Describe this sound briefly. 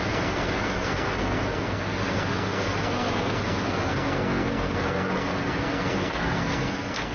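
Steady mechanical hum of a motorised charcoal chicken rotisserie turning its racks, with a few short metal clanks from the wire grill baskets and voices in the background.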